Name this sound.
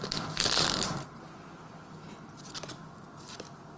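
foil wrapper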